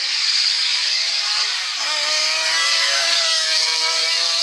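BMW Z3 M rally car's straight-six engine at full throttle as the car approaches and passes close by, pitch rising under acceleration. The engine note dips briefly about two seconds in, then climbs again.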